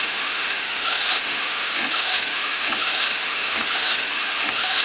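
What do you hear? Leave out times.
LogoJET flatbed inkjet printer printing.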